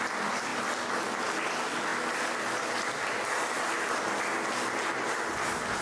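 A congregation applauding together, the clapping steady and even throughout, welcoming the visiting group.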